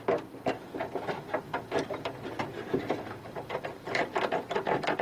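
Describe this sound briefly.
Tin snips cutting sheet-metal rain gutter in irregular, crunchy snips, mixed with metallic clicks and clanks as the gutter and a downspout outlet are handled.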